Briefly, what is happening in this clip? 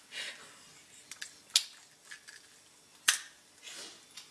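Raw eggs being knocked against a hard tile floor by a baby, the shells cracking.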